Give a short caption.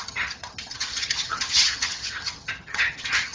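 Two small dogs play-wrestling on a laminate floor: a dense, irregular clatter of claws clicking and scrabbling, with a few short low play growls or grunts scattered through.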